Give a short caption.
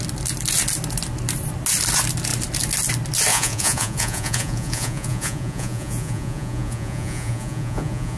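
Foil wrappers of 2017 Donruss Optic baseball card packs crinkling and tearing as gloved hands open them, in irregular bursts over a steady low hum.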